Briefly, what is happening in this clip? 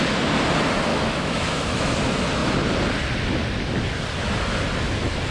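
Ocean surf breaking and washing up the beach, with a low rumble of wind on the microphone.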